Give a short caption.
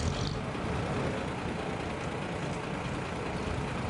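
Large truck's diesel engine running as the truck rolls slowly, a steady low rumble.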